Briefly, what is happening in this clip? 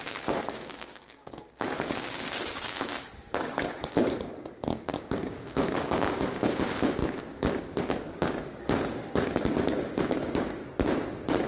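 Fireworks going off close by.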